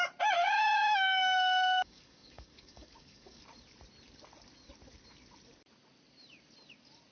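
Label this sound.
rooster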